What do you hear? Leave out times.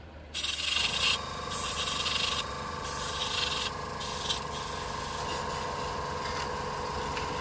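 Gravity-feed airbrush spraying paint: several short bursts of hissing air.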